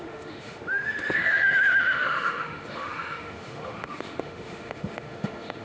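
A horse whinnying for about two and a half seconds, starting about a second in, its pitch wavering quickly and dropping at the end. It is followed by a scatter of sharp clicks, likely hoofbeats.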